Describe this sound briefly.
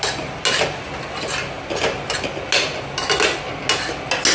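Metal spoon stirring and scraping curry paste in a stainless steel kadai.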